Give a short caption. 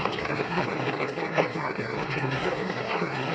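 Rain falling steadily, a dense even noise with no pauses.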